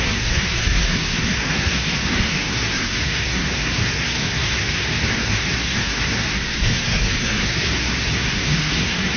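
Steady outdoor background hiss with a low, fluctuating rumble underneath; no distinct sound events stand out.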